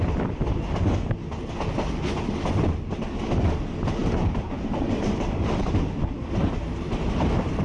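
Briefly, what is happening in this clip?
Passenger train running at speed, heard through an open carriage window: a steady rumble of wheels on the track with a continual clickety-clack over the rail joints.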